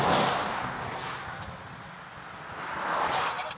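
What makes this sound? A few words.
diesel locomotive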